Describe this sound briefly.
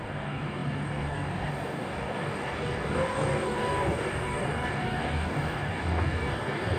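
Avanti West Coast Class 390 Pendolino electric train pulling away and passing close by: a rumble of wheels on rail with a faint whine that rises in pitch as it gathers speed, growing steadily louder throughout.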